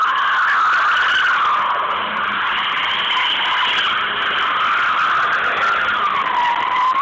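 Tyres of a Mercedes-Benz car squealing in one long, loud screech as the car slides through a turn. The pitch wavers up and down, and the squeal cuts off suddenly near the end.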